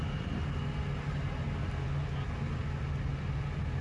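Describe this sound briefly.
An engine idling steadily: a low, even hum that holds one pitch throughout.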